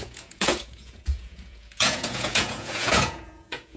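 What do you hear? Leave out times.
A series of sharp clanks and knocks as a Maytag electric range's oven door is opened and its metal rack and foil-covered pans are disturbed.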